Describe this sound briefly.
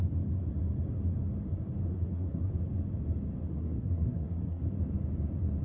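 Cabin noise inside an Embraer ERJ-145 in flight: a steady deep rumble of airflow and its rear-mounted Rolls-Royce AE 3007 turbofans.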